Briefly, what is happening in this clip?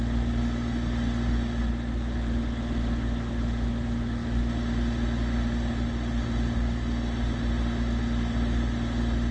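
Cessna TU-206D's turbocharged six-cylinder piston engine and propeller running steadily in flight: an even, unbroken drone with a constant hum.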